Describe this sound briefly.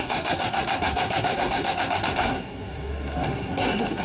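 Hydraulic rock breaker on a SANY SY215C excavator hammering hard rock in rapid, even blows.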